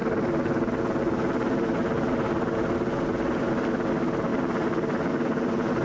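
Helicopter hovering close overhead while it holds a slung antenna section in place, its rotor and turbine making a steady, loud, unbroken drone.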